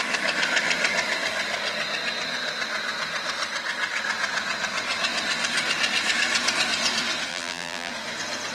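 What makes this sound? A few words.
diesel locomotive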